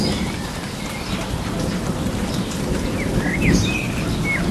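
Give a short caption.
Steady rain falling, with short bird chirps now and then and low rumbles of thunder.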